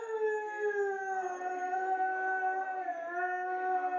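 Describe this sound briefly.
Beagle howling.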